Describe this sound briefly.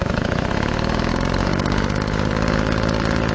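An engine sputtering with uneven sharp pops.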